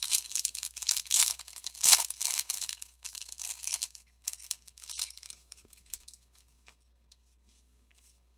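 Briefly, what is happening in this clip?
A trading-card pack's plastic wrapper being torn open and crinkled as the cards are taken out.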